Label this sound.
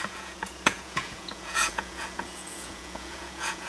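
handling noise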